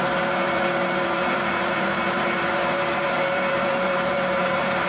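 Benchtop spindle sander running with a steady hum while a small piece of wood is held against its sanding drum to round the edges.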